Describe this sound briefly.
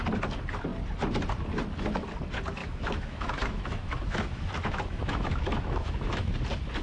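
Wind buffeting an action camera's microphone and water rushing past a sailing catamaran's hulls, with many quick, sharp patters of water drops striking the camera housing.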